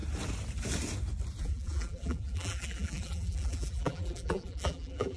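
Crunching and scuffing on dry, straw-strewn garden soil, with a run of four sharp knocks near the end.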